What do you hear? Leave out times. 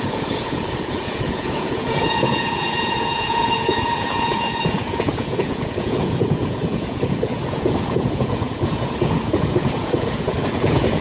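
LHB passenger coach running at speed, heard at its open door: a steady loud rumble with wheel-on-rail clatter. A train horn sounds several times over it.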